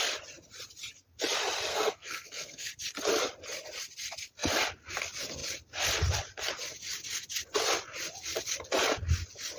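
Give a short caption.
Hands crushing, raking and rubbing baking soda powder: a crunchy, scratchy rustle in short irregular bursts, sped up, with a few sharp clicks.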